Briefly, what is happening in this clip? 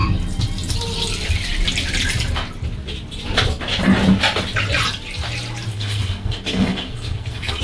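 Hands squeezing wet grated coconut, with coconut milk splashing and dripping through a plastic colander into a bowl: the first pressing of coconut milk.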